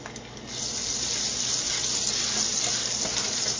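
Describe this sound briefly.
Chopped green chilies sizzling in hot oil in a non-stick wok.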